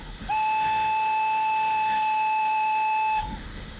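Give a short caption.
Steam locomotive whistle, loud and single-toned, blown in the long–long–short–long pattern: the signal for approaching a road crossing.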